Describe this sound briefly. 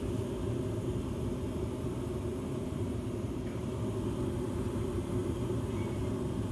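Evcon/Coleman 80% low-NOx gas furnace running: a steady, even low rumble of the firing burners and the motor-driven blowers, heard close up inside the open cabinet.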